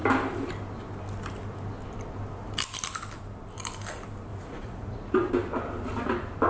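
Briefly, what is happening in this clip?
Close-up eating sounds: chewing and crunching, with spoon and fork clinking in the bowl.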